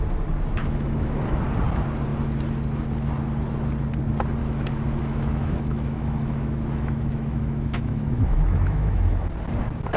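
A steady low mechanical hum, like an idling engine, runs and then stops about eight seconds in. A few light clicks sound, and a sharp knock comes near the end.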